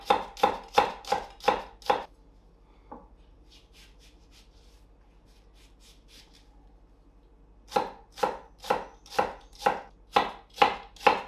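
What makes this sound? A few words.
knife chopping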